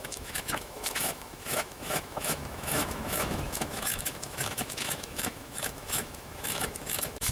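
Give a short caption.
Workbench handling: irregular sharp clicks and knocks as one-handed bar clamps are squeezed tight on a pallet board and the wood knocks against the wooden bench.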